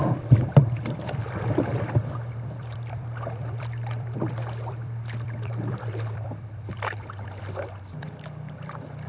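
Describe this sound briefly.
A kayak being paddled, with irregular paddle strokes splashing and dripping in calm river water.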